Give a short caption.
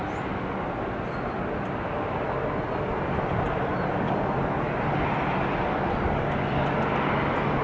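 Airbus A321 airliner's jet engines heard outdoors.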